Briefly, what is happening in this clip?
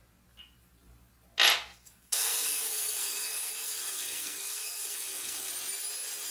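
Rusty steel pruning-shear parts clink and knock against an enamel tray as they are set down.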